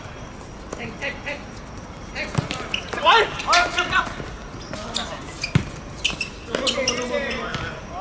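Players calling out to one another across a football pitch, with a few sharp thuds of the ball being kicked, the loudest about five and a half seconds in.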